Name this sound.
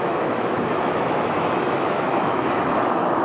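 jet engine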